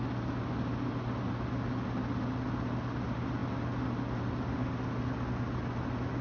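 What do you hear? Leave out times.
Cool Attic CX1500UPS gable-mount attic fan running: a steady electric motor hum with a rush of moving air.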